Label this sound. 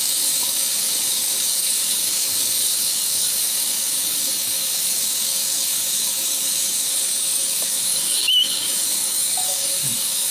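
surgical suction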